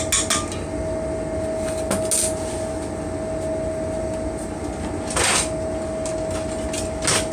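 A metal spoon rapped a few times in quick succession on the rim of a stainless steel mixing bowl to knock off stuck tomato paste, then scattered kitchen knocks and a clatter further in, over a steady hum.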